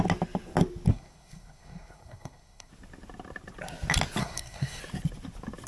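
Sharp metal clicks and knocks from a seal puller and hand tools working on a single-cylinder snowmobile engine's crankshaft seals, in two short clusters: one near the start and another around four seconds in.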